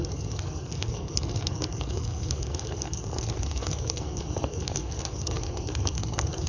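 Large pile of burning rice straw crackling and popping continuously, over a steady low rumble of strong wind on the microphone.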